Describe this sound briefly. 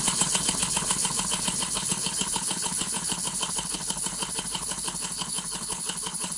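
Homemade steam engine converted from a refrigerator compressor, running with a fast, even rhythm of exhaust puffs and valve-gear clatter over a hiss. It gradually gets quieter.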